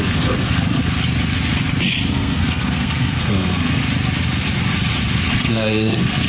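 A man speaking in short phrases, mostly in the second half, over a steady low rumble that does not change.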